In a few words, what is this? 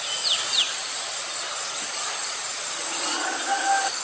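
insects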